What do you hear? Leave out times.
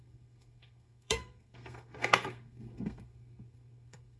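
Scattered clinks and knocks of a metal spoon against a stainless-steel steamer pot.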